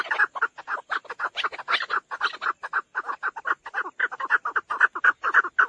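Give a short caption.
Chukar partridge calling.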